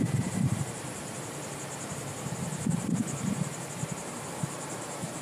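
Insects trilling steadily in a high, finely pulsing chorus, with two short bursts of low rumble about half a second and three seconds in.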